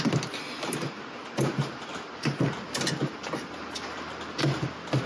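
Pliers being set into the slots of a modular pliers organizer: several irregular light clicks and knocks of metal tools against the holders, the sharpest about one and a half and four and a half seconds in.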